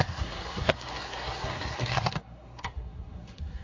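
Small cordless drill/driver running, driving a screw to fasten the piece that holds the fence charger's circuit board down. It stops about two and a half seconds in, and a few light clicks follow.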